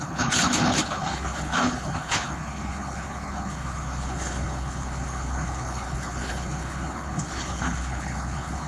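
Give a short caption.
Tata Hitachi tracked excavator's diesel engine running steadily while it digs.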